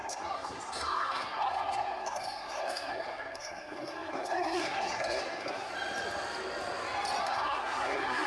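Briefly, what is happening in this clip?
Basketball bouncing on the court during live play in a large hall, with voices and crowd noise throughout.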